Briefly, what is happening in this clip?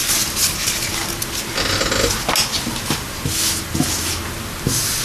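Hands handling and smoothing a polo shirt's fabric on a tabletop: a run of soft rustling swishes, with a couple of sharp taps.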